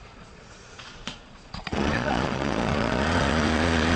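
Small motor scooter engine running steadily, cutting in suddenly about one and a half seconds in after a few soft clicks and growing a little louder as it rides up.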